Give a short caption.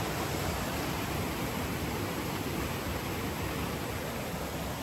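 Waterfall rushing over rocks.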